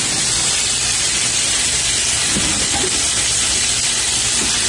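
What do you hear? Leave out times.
Steak frying in a pan on a gas range: a steady sizzle, with a few faint knocks now and then.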